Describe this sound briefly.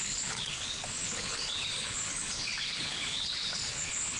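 Birds chirping: many short, high calls one after another over a soft background hiss.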